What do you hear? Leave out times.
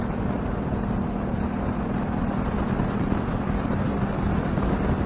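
Outboard motor pushing a fishing boat up to speed.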